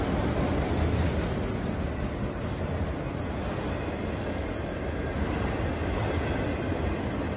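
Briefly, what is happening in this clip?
Freight train cars rolling past at a grade crossing: a steady, loud rumble and rattle of wheels on rails.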